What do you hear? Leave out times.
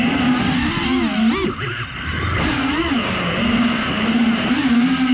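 Four brushless motors and 4.9-inch propellers of a 4S five-inch FPV quadcopter whining in flight, the pitch swinging up and down quickly with the throttle.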